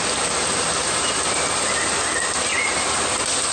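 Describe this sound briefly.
Onions, potatoes and tomato frying in hot oil in a pressure cooker pot, sizzling steadily.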